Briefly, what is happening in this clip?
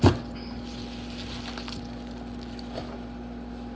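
Large kitchen knife chopping fresh spinach on a wooden cutting board.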